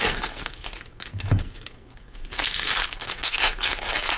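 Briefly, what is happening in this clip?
Foil wrappers of Panini Contenders basketball card packs crinkling and tearing as the packs are ripped open by hand.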